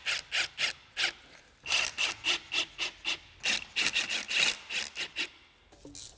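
A hand ratchet being worked back and forth on the bellhousing bolts, drawing the transmission up onto a Honda K-series engine: quick rasping, clicking strokes, about four a second, in three runs with short pauses.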